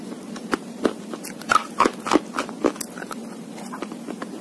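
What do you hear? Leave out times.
Slate pencil pieces being bitten and chewed between the teeth, close to the microphone: many sharp, irregular crunches and cracks.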